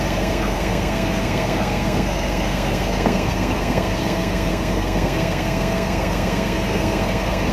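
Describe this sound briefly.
A river ferry's engine running steadily underway, an even, unchanging hum.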